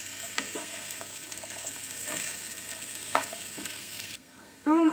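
Spatula stirring fried potato strips in chilli sauce in a kadhai over the heat. There is a steady sizzle with scattered scrapes and knocks of the spatula against the pan, and the sound cuts off suddenly about four seconds in.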